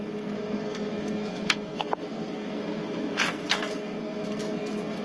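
A steady mechanical hum, with a few sharp clicks about two seconds in and two short rattling, rustling noises about three and a half seconds in.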